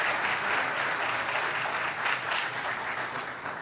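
Congregation applauding: many hands clapping in a steady patter that thins out and fades near the end.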